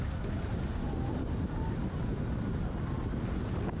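Steady wind rumble on an action camera's microphone as a bike rides along a dirt and gravel track, mixed with the tyres running over the loose surface.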